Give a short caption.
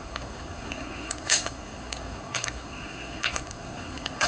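Snow crab leg shells cracking and snapping as they are broken apart by hand: about five sharp cracks.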